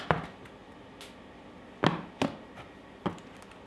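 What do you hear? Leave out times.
Objects being set down on a workbench top: a tin pail, a bottle and a brush. There are five or so sharp knocks and clunks.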